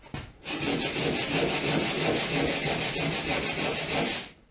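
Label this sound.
sanding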